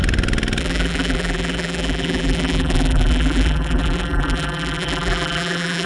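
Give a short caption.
Kubota single-cylinder diesel engine of a two-wheel walking tractor running steadily while pulling a loaded trailer through mud.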